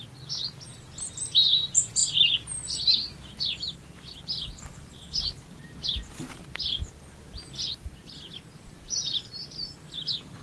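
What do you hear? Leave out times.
Songbirds chirping outdoors.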